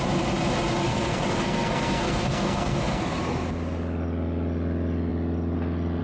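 Air rushing over an engineless glider during an aerobatic loop, a loud even rush. About three seconds in it cuts off sharply to a steady low engine drone.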